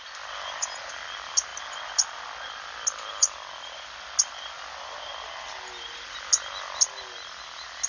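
Wetland ambience fading in after a brief silence: a steady hiss with many short, sharp high chirps scattered through it, and faint low sliding notes repeating in the second half.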